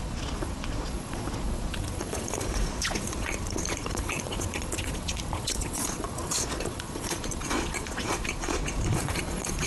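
Close-miked chewing and biting of mackerel: scattered wet mouth smacks and small crunches at an irregular pace.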